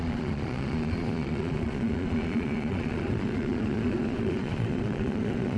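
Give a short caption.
Two coupled EN57 electric multiple units pulling out and running past, their electric traction motors humming steadily under the noise of the moving train.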